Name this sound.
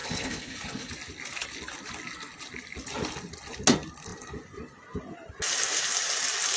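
pasta draining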